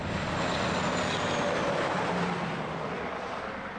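A passing vehicle heard from a distance: a steady rushing noise that swells about a second in and fades away toward the end.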